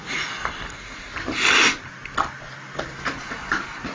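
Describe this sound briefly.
A dog breathing hard through its nose at food close under its face.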